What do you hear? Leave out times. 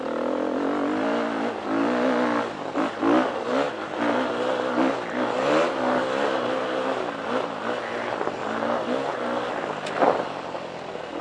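A KTM 350 EXC enduro motorcycle's single-cylinder four-stroke engine revs up and down as it is ridden over a rough trail. A few sharp knocks come from the bumps.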